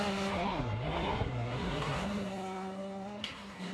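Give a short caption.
Ford Fiesta ST rallycross car's turbocharged EcoBoost engine at racing revs as it slides on snow.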